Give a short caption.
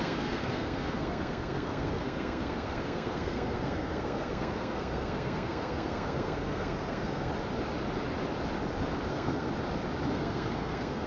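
Steady, loud rush of churning river water.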